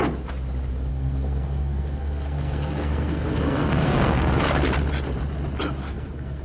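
Dump truck engine running with a steady low drone that swells to its loudest about three and a half to four and a half seconds in as the truck rushes past. A few sharp knocks cut through it, one near the start and others around four and a half and five and a half seconds in.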